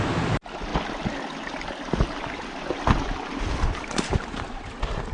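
Footsteps of a walker in boots on a gravelly, grassy track: irregular crunches and scuffs with vegetation brushing. A steady rushing noise cuts off abruptly less than half a second in, just before the steps begin.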